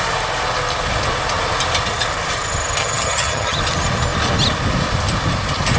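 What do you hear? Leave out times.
Kubota M6040 tractors' diesel engines running under load while pulling seven-disc ploughs through dry, sandy soil.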